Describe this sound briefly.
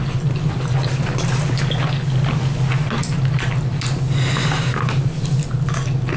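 Close-miked eating sounds: chewing, with frequent small mouth smacks and clicks, as two people eat sushi rolls and spicy noodles. A steady low hum runs underneath.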